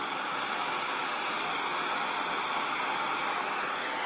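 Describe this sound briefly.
MAP gas torch burning with a steady hiss, its flame heating a tube to melt solder into a brush-stem joint.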